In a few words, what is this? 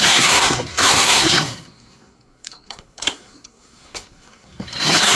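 knitting machine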